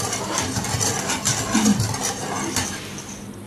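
Wire whisk stirring thickening custard in an aluminium pot, with light clicks and scrapes of the metal wires against the pot, growing quieter near the end.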